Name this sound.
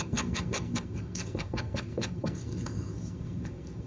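marker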